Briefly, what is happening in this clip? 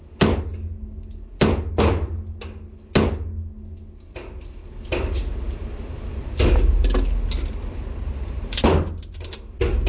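Pistol shots on an indoor range, including a Metro Arms 1911 being fired: about twenty sharp shots in slow, irregular strings, each with a short echo, over a steady low rumble.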